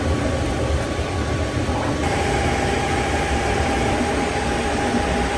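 FDM 3D printers running: a steady fan hiss with a faint whining tone from the motors, which drops lower about two seconds in.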